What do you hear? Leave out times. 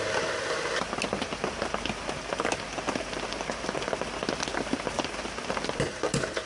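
Steady rain falling.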